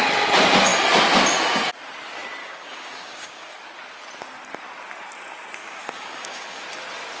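Hankyu electric train running past close by at a station platform: a loud rumble with the wheels clattering over rail joints about twice a second. About one and a half seconds in it cuts off abruptly, leaving quiet street ambience with a few faint clicks.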